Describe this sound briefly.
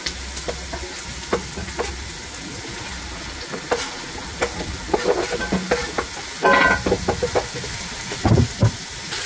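A chef's knife chopping cabbage on a wooden cutting board, about a dozen quick cuts.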